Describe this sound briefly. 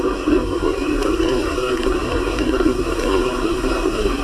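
Wind rushing over a mountain bike's action-camera microphone on a fast descent on asphalt, with the tyres humming on the road surface, the hum drifting up and down in pitch with speed.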